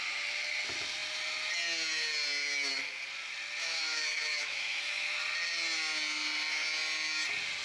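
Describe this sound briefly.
Electric angle grinder cutting through a PVC pipe. The motor whine dips in pitch and recovers as the disc bites, with a harsh cutting hiss and a few brief pauses.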